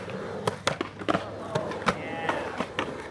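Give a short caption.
Skateboard wheels rolling on concrete, broken by many sharp pops and clacks as the board's tail snaps and the board lands on tricks.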